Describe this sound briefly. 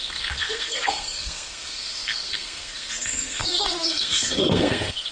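Small birds chirping.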